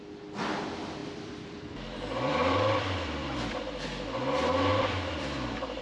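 Suzuki Jimny's 1.5-litre four-cylinder engine, heard through its stock exhaust, is revved twice. Each rev rises and falls over about a second and a half. A short knock comes just before the first rev.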